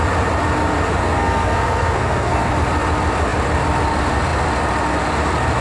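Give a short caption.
Diesel engines of a KiHa 187 limited-express railcar running steadily at the platform, a continuous low throb with a steady high hum over it.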